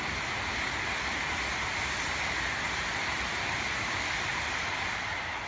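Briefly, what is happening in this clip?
Hokuriku Shinkansen E7/W7-series high-speed train running through the station at speed without stopping.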